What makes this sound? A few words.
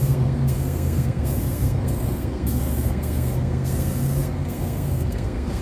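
spray can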